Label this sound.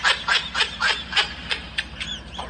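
laughter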